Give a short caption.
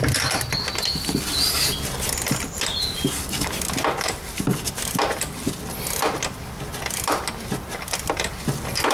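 Ratchet and 36 mm socket clicking and clattering on the plastic oil filter housing cap of a 2004 Mini Cooper as the cap is undone, many sharp irregular metallic clicks.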